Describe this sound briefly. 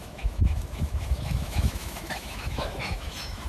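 Shih Tzu puppies play-wrestling on grass: soft panting and scuffling, with a few brief high whimpers and a couple of dull thumps.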